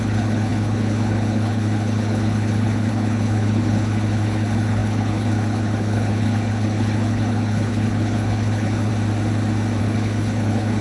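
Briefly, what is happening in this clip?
A steady low electric motor hum that holds unchanged throughout.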